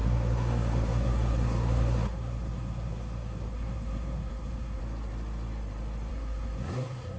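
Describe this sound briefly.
Yamaha R6's inline-four engine running.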